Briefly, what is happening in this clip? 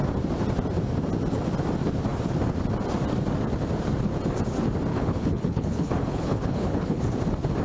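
Motorcycle moving at highway speed: steady wind buffeting on the microphone over engine and road noise.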